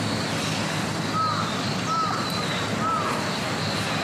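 A bird calling three times, about once a second, each call a short arching note.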